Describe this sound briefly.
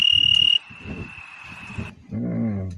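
Cricket chirping.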